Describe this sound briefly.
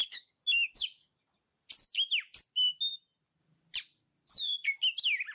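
Oriental magpie-robin (kacer) singing.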